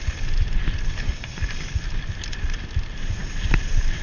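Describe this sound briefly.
A mountain bike ridden fast down a dirt trail: a steady rumble of tyres on the ground with the bike rattling and knocking over bumps.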